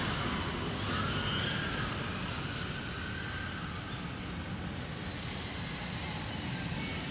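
Steady din of an indoor amusement park, a low rumble and hiss from the Chaos spinning-wheel ride running with riders aboard, with faint high tones drifting in and out.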